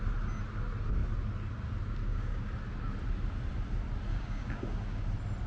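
Steady outdoor traffic rumble with a single short thump about half a second in.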